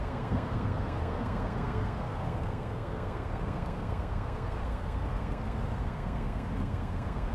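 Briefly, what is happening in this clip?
Steady rushing noise of a severe storm, rain and wind.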